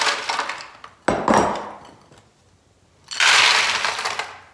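Dry snack pieces (cereal, cheese puffs and peanuts) poured from glass bowls into a disposable aluminium foil pan. There are two sharp glass clinks about one and a half seconds in, and a second pour starts about halfway through and fades out.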